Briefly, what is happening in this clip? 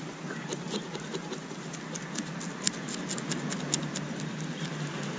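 Knife blade scraping scales off a sunfish: a quick, irregular run of short scratchy clicks.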